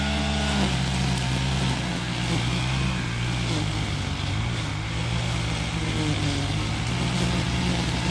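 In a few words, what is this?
lawn mower engine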